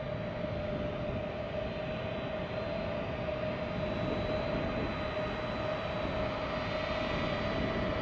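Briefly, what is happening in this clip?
Lockheed C-5 Galaxy's turbofan engines running while the aircraft taxis: a steady whine over a broad rush of engine noise, growing slowly louder.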